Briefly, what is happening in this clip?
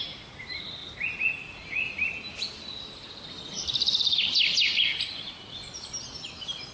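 A bird singing.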